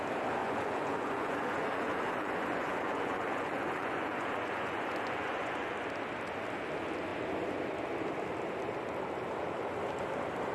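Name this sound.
ocean waves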